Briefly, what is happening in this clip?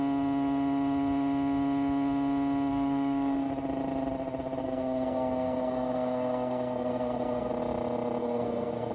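Single-cylinder two-stroke engine of a TM SMR 125 supermoto through an HGS aftermarket exhaust, held at high revs under way with a steady, high, buzzing note. The pitch steps down a little a few times and sinks slowly.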